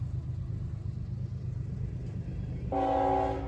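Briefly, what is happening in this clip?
Diesel locomotive air horn sounding a chord.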